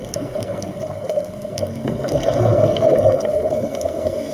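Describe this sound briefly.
Scuba diver breathing through a regulator underwater, heard through the camera housing. The gurgling bubbles of four long exhalations alternate with quieter hissing inhalations.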